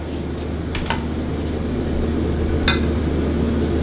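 Steady low hum of commercial kitchen equipment, with light clinks of glassware about a second in and again near three seconds as a glass measuring jug is handled.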